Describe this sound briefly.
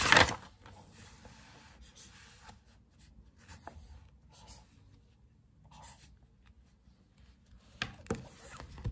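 Pen scratching on the paper of a workbook, with small clicks and paper handling.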